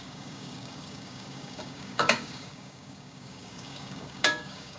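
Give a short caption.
Spaghetti and chicken in sauce being stirred and tossed in a frying pan over the heat, with a steady low sizzle.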